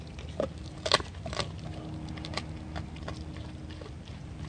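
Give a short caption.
Doberman crunching and gnawing a raw deer spine.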